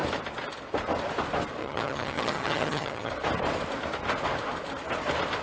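Kambara Railway Moha 41 electric railcar running along the track, heard from inside the front of the car: a steady running noise with frequent rattles and knocks from the wheels and car body.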